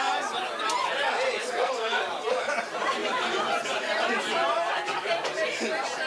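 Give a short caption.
Overlapping chatter of a small group of adults, several people talking at once without a single clear speaker.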